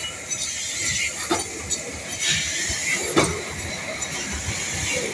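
Steam tank locomotive moving slowly past at close range, with a steady hiss of steam and a few irregular clanks and knocks spaced a second or two apart.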